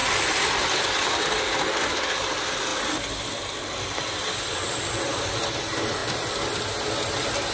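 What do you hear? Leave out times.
Märklin HO model F7 diesel locomotive and its freight cars running on metal model track: a steady whirring, rattling hiss of the motor and wheels on the rails.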